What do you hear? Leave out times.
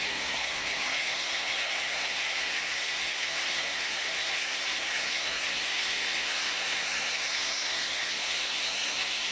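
Band sawmill running, its blade cutting lengthwise through a large log with a steady hiss.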